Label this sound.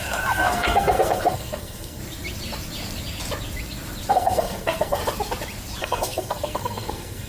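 junglefowl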